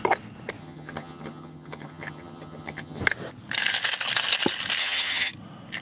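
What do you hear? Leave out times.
Steel sewing machine shuttles being handled and put into a glass jar, clinking against one another and the glass in scattered sharp clinks.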